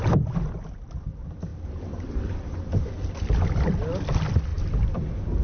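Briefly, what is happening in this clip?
A kayak being handled and pushed off the bank: knocks and scrapes on the hull over a heavy low rumble of wind on the microphone.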